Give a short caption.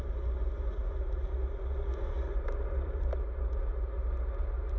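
Wind buffeting a handlebar-mounted GoPro's microphone on a moving road bike: a loud, steady, deep rumble with a hiss of road and air noise over it, and a few faint ticks.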